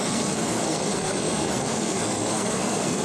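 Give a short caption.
Steady outdoor nature ambience.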